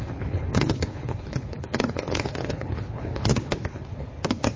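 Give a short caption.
Aerial fireworks display going off in a dense barrage.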